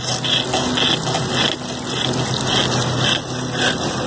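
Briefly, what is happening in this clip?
Water from a garden hose pouring down a small chute onto a model water wheel, a steady splashing rush.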